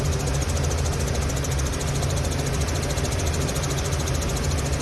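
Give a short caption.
Small helicopter in flight, heard from inside the cabin: a loud, steady drone of engine and rotor with a constant low hum.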